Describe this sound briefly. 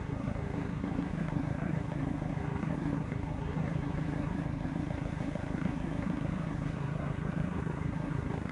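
Lawn tractor's transplanted 14 hp Kohler Command engine running steadily under way as the tractor drives along.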